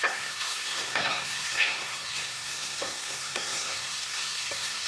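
Ground pork filling with shredded jicama and wood ear mushroom sizzling in a nonstick frying pan while a wooden spatula stirs and scrapes it, the steady frying hiss broken by short scrapes.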